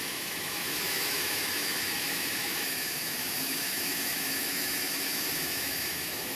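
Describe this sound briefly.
Horizontal band sawmill cutting through a padauk log.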